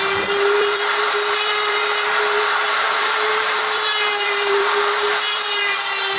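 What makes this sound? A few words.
router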